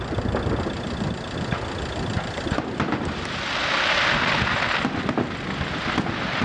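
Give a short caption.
Daytime fireworks display.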